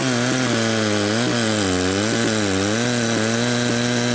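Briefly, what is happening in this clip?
Ported Echo CS-590 two-stroke chainsaw with a 42-inch bar running at full throttle, ripping lengthwise through a white oak log in a chainsaw mill.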